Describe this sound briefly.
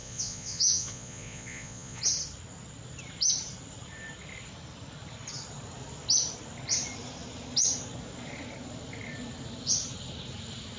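Birds chirping: about a dozen short, high calls at irregular intervals over a faint steady hiss and a thin, steady high tone.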